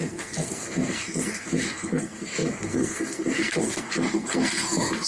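Large tailor's shears cutting through folded dress fabric: a faint, quick run of snips, about three a second, with a sharper click near the start.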